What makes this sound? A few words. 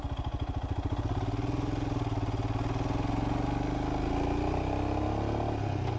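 motorcycle engine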